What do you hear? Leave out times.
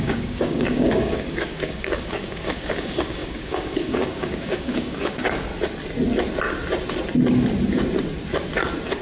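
Close-miked mouth sounds of eating steamed snake: steady chewing and biting.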